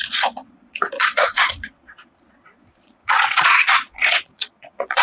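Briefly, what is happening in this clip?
Clear plastic food packaging being crinkled and crushed by hand, a run of loud crackly rustles and bursts after a couple of soft clicks.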